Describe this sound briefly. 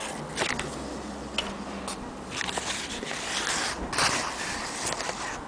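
Hand-crank Singer 15K80 sewing machine stitching leather.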